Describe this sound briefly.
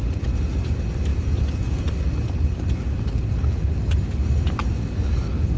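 Steady low outdoor rumble.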